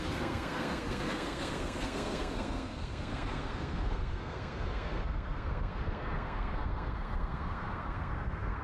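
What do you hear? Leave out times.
Strong gusty wind rumbling on the microphone throughout.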